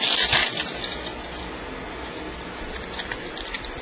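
Crinkling of a trading-card pack wrapper being handled in the first second, then quiet with a few faint light ticks near the end.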